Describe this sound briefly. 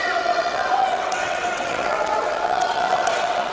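Many indistinct voices talking and calling out at once in a large sports hall, with a few faint knocks.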